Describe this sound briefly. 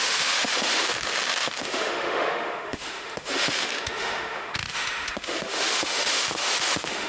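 Aerial fireworks going off.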